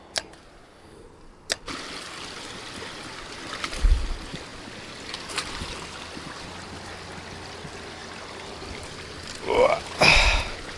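Shallow creek water trickling and splashing around rubber boots wading through muddy water, starting about one and a half seconds in, with a louder splash near the end.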